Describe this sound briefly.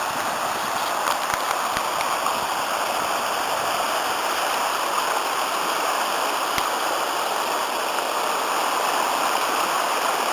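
The Afon Artro swollen by heavy rain, rushing loudly and steadily over rocky rapids.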